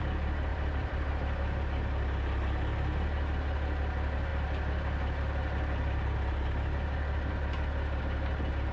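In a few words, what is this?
truck engine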